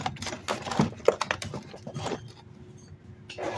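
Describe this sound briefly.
Irregular clattering and knocking of hard objects being shifted about, with handling noise as the phone recording is moved and propped back up. A faint steady hum sits underneath.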